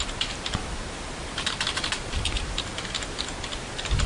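Computer keyboard keys tapped in a short, irregular run of faint keystrokes as a decimal number is typed in.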